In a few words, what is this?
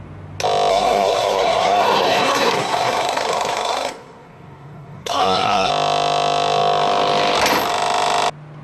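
ticker timer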